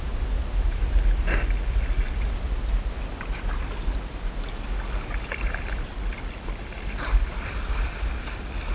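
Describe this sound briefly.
Water splashing and lapping against a kayak.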